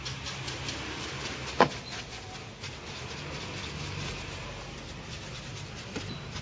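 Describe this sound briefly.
A soft-bristled detailing brush scrubbing dust off a car's engine bay, with light scratchy strokes over the plastic engine cover and fittings.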